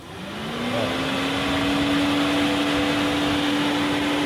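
Renault Sandero's electric radiator cooling fan switched on at its second (high) speed, spinning up over about a second with a rising whine, then running steadily. It is working properly, with its loose ground-cable bolt now retightened.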